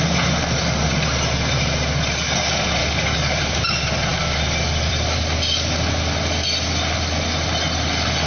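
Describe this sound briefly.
Crawler bulldozer's diesel engine running steadily under load as it pushes broken rock, with a deep, constant drone.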